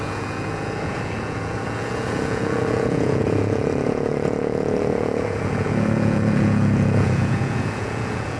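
Yamaha Vixion R 155 VVA's single-cylinder engine accelerating under riding. It grows louder twice, with a short dip between them about five seconds in, and the loudest stretch comes around six to seven seconds in before it eases off.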